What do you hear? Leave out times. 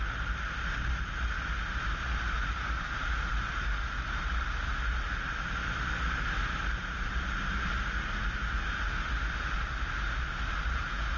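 Steady wind rush buffeting the microphone of a camera on a motorcycle cruising at highway speed, with the bike's running drone underneath.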